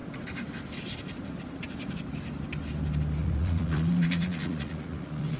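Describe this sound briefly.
A watercolour brush scratching and stroking across textured watercolour paper, in short runs of quick strokes with pauses between.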